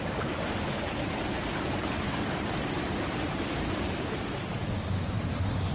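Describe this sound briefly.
Shallow rocky creek running over small cascades.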